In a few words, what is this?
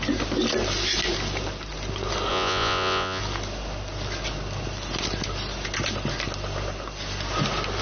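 object handling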